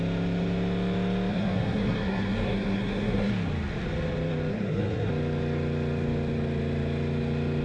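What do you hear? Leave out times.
Yamaha MT-10 motorcycle's crossplane inline-four engine running under way at fairly steady revs.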